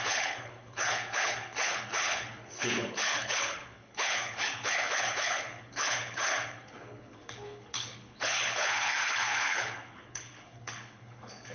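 A 12 V cordless drill-driver's motor run in a string of short trigger pulses, then held for about a second and a half with a faint steady whine before stopping.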